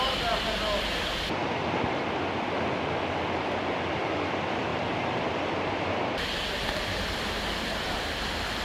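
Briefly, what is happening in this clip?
Steady rushing of river water.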